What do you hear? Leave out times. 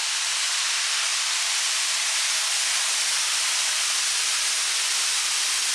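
Steam locomotive approaching and passing with a train of vintage carriages, a loud steady hiss of steam over everything. The hiss builds as the engine draws near, holds.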